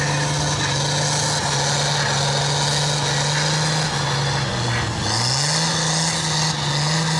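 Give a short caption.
Lifted Dodge Ram mud truck's diesel engine under load in deep mud, holding steady revs.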